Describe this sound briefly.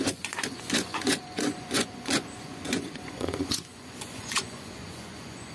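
Screwdriver tightening a wire into the terminal screw of a miniature circuit breaker: quick metal clicks and taps of the tip and plastic housing, with wires being handled.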